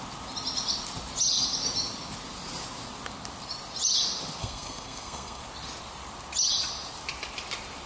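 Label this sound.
bird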